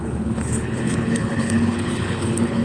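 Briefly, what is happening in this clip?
Swiss chard stalks and dry leaf mulch rustling and crackling under a hand as the stalks are cut at the base.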